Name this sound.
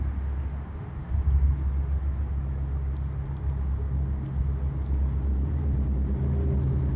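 vehicle engine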